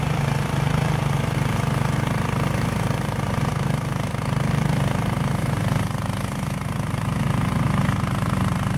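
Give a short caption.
Homemade front-mounted ATV mower cutting tall grass: the mower's small petrol engine runs steadily, driving the rotary blade by belt, together with the ATV's engine.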